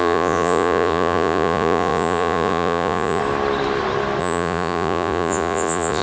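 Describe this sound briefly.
E57 motor siren winding down: its multi-tone wail falls slowly in pitch and fades gradually.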